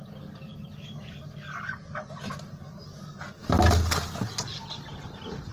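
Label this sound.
parakeet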